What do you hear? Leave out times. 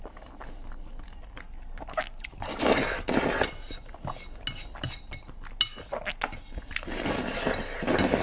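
A person slurping saucy noodles in about six long, noisy slurps, with wet chewing and short mouth clicks in between.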